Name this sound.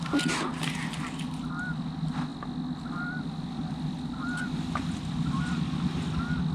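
goose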